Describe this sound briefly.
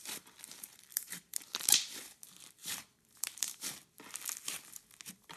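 Crunchy slime packed with foam beads and seed beads being squeezed and kneaded by hand, giving dense, irregular crackling and popping.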